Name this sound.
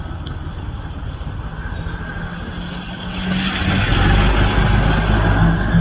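vehicle engine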